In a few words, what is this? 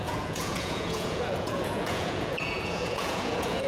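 badminton racket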